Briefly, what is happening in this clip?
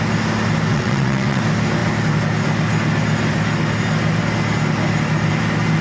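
Caterpillar RM-500 rotary mixer's diesel engine running steadily under load, a constant low drone, with the dense grinding and rattle of its rotor cutting and mixing gravelly road base in the mixing chamber.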